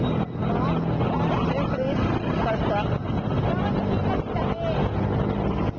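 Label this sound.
police siren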